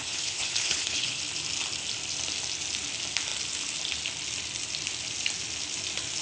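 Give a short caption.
Red snapper fillet frying in bubbling butter in a skillet.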